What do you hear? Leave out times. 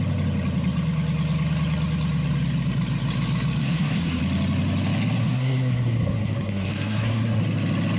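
Off-road rock crawler's engine working hard up a steep climb.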